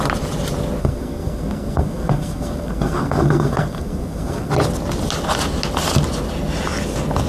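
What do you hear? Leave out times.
A sheet of paper being folded and creased by hand: faint rustling and crinkling with scattered light taps and scrapes.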